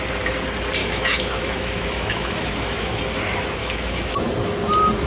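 Steady background hiss of an open-air dining area with a faint hum, a few light clicks of cutlery on plates, and two short high chirps near the end.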